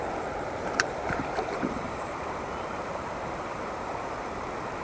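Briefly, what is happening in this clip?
Shallow river riffle running over stones: a steady rush of flowing water.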